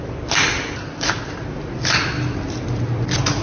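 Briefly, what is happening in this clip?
Kitchen knife slicing scallions on a glass cutting board.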